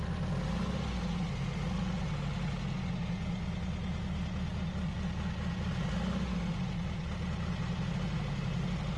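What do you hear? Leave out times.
Turbocharged VW Beetle engine idling.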